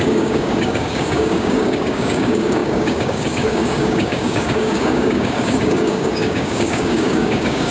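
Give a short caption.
Toei Asakusa Line 5300-series electric train passing at speed with clickety-clack over the rail joints, while a level-crossing bell rings in steady repeated dings. The train noise fades, leaving the crossing bell ringing alone.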